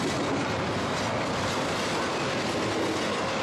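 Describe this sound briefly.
Freight locomotive air horn sounding for a grade crossing.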